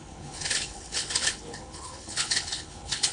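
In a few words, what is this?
knife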